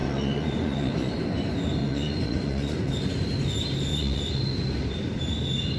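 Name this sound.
freight train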